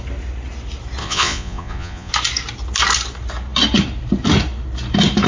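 Instant Pot lid being set on the pot and twisted into place: a run of irregular sharp clicks and knocks, louder from the middle on.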